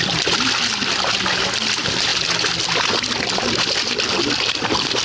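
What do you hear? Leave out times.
A wheaten terrier splashing in a shallow plastic kiddie pool, pawing and digging at the water: continuous sloshing and splashing.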